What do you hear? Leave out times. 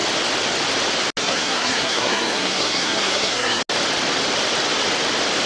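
Steady roar of whitewater in the Teatralny rapid on the Belaya River.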